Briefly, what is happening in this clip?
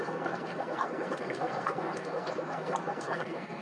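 Steady running, splashing water of an aquarium setup.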